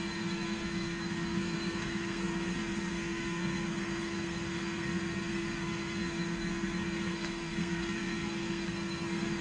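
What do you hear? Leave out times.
Steady hum and whine of a forge blower's electric motor, running without change.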